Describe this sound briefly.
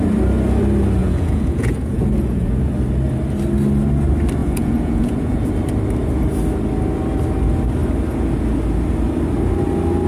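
A motor vehicle engine pulling away and accelerating.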